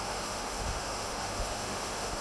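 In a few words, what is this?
room noise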